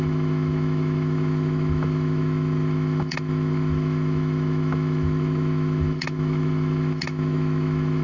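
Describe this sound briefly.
Computer mouse clicking: eight sharp single clicks at irregular intervals, over a steady low electrical hum.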